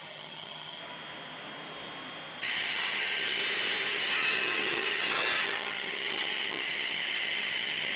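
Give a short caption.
Circular saw cutting through a teak board.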